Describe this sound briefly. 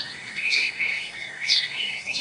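Small garden songbirds chirping and twittering, faint.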